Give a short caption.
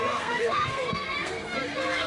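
Many children's voices overlapping, shouting and calling out at once.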